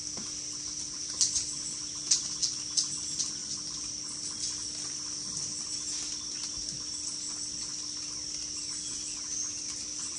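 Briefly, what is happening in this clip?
Steady high-pitched outdoor chorus of wildlife over a low steady hum.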